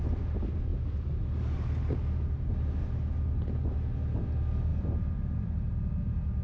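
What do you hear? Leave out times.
Steady low hum and rush of a sailing yacht under way, with wind buffeting the microphone and a few light knocks as ropes are handled.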